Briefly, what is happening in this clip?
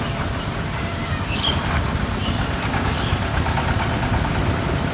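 Diesel locomotive hauling a passenger train approaching on the track.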